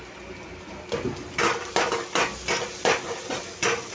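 A metal utensil knocking and scraping in a metal pan, about two to three strokes a second, starting about a second in after a steady hiss.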